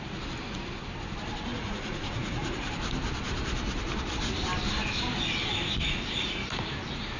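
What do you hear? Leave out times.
Pastel crayon scratching on paper in rapid back-and-forth colouring strokes, faint, louder in two stretches.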